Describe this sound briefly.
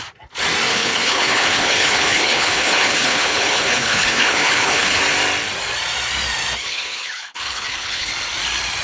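Corded electric drill boring holes into a wall, running in several long runs with short stops between, its whine shifting in pitch as it speeds up and bites.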